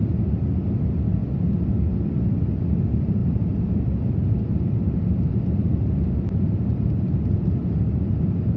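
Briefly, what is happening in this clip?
Steady cabin noise of a Boeing 787-8 airliner in cruise: a low rumble of airflow and engines.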